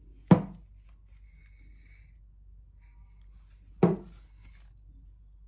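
Two sharp metallic clicks, about three and a half seconds apart, from the breech of a Reximex MITO S .177 PCP air rifle as its magazine is fitted and handled.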